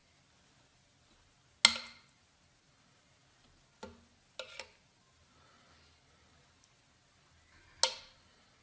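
Metal tongs clinking against a stainless skillet and a ceramic plate as sauced chicken wings are lifted out and plated: five sharp clicks with a short ring, the loudest about one and a half seconds in and again near the end.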